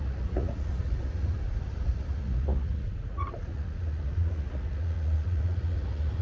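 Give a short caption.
Seaside ambience: a steady low rumble of wind on the microphone over the soft wash of small waves on a pebble beach.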